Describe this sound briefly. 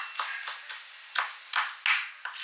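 Kitchen knife cutting carrot into thin strips on a wooden cutting board.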